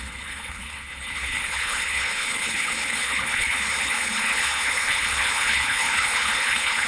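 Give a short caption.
Wind rushing and buffeting over a helmet camera's microphone as a Suzuki V-Strom 650 dual-sport motorcycle rides a sandy dirt road, its V-twin engine under the wind.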